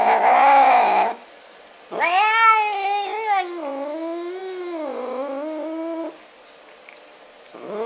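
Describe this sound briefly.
Domestic cat growling and yowling over a duck bone it is eating.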